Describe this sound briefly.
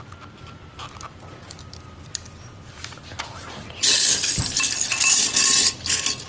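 Loose plastic Lego pieces rattling and clinking against a ceramic bowl as a hand rummages through them, in several bursts of clatter.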